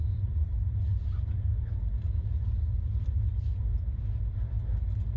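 Steady low rumble of a moving passenger train, the Mahananda Express, running along the track, heard from inside the coach.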